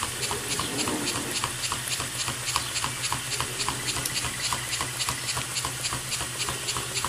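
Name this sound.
steam engine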